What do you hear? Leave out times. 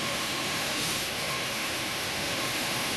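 Rows of Busi Giovanni automatic circular sock-knitting machines running together: a steady mechanical whir with a strong high hiss and faint steady whining tones.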